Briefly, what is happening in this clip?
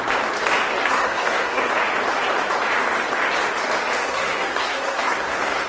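Audience applauding.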